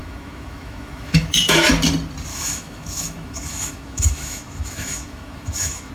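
A metal spoon clatters and scrapes against a stainless steel bowl about a second in, the loudest sound. Then hands knead a crumbly flour dough in the bowl, with soft rubbing strokes roughly once or twice a second.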